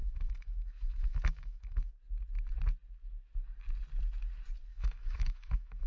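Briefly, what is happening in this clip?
Downhill mountain bike ridden fast down a rough dirt trail, heard through heavy wind buffeting on the camera's microphone, with frequent sharp knocks and rattles from the bike hitting bumps.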